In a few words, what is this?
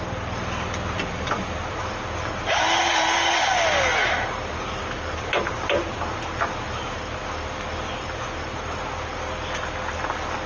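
grease gun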